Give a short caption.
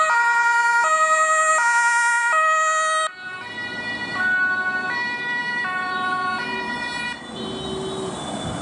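Several emergency-vehicle sirens sound at once, each alternating between two pitches, overlapping out of step as a convoy drives off.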